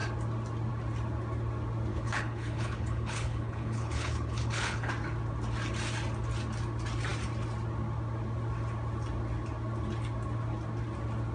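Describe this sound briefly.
Steady low hum throughout.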